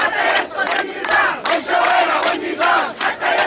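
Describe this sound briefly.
Large crowd of protesters shouting slogans and clapping, many voices together over dense handclaps.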